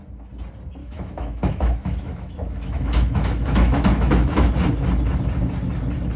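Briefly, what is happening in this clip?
Siemens washing machine's inverter motor spinning the laundry-filled drum, here turning the reversed way.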